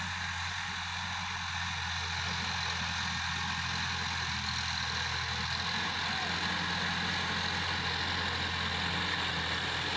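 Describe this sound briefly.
Sonalika tractor's diesel engine running steadily under load, driving a rotary tiller through dry soil.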